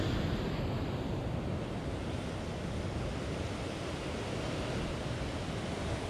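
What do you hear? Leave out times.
Rough sea surf breaking and washing against a rock ledge in repeated surges, with wind buffeting the microphone.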